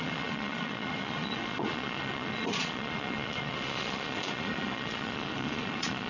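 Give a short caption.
Steady hum and rush inside a moving cable car cabin, broken by a few sharp clicks.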